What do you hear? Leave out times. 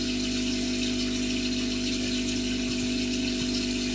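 A steady low machine-like hum with a constant hiss above it.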